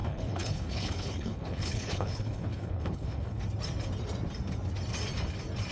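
Open narrow-gauge railroad passenger car rolling along the track: a steady low rumble from the wheels on the rails, with many short, sharp clicks and rattles over it.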